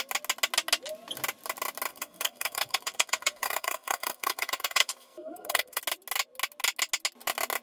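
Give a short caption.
Small wooden-handled hammer tapping rapidly on a wooden block laid over a thin wooden lattice, seating the notched strips into each other at their crossing joints.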